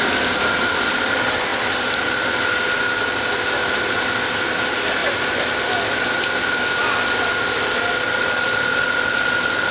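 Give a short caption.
Ikegai NB130P CNC horizontal boring mill milling aluminium under flood coolant: a steady hiss of coolant spray and cutting with a constant high whine from the spindle drive.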